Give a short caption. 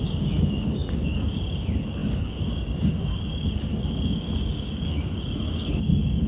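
Insects chirring in a steady high-pitched drone, with a low rumble underneath.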